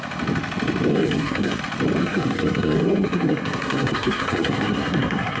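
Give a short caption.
Kubota ZT155 single-cylinder diesel engine on a walking tractor running steadily under load as it ploughs a flooded rice paddy, with uneven low rumbling throughout.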